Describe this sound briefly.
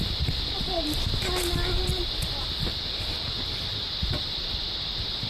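Footsteps of a person walking across grass and onto gravel, with irregular thumps and rumble from a hand-held phone microphone.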